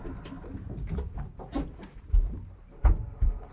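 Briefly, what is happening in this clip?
Water splashing and sloshing, with irregular knocks and low thumps throughout.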